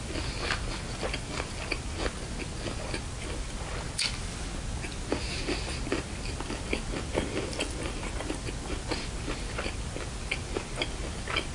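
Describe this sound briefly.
Close-miked chewing of a bossam meal of boiled pork, kimchi and vegetables.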